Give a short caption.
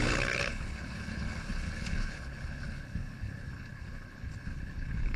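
Enduro dirt bike engine running at riding speed, with clatter from the bike over the rough track.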